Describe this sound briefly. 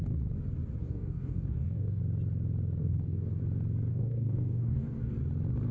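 Yamaha MT-07's 689 cc parallel-twin engine under way, heard from the rider's seat.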